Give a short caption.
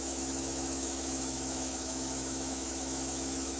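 Tractor-driven wheat thresher running steadily: a constant machine drone with a strong high hiss over it.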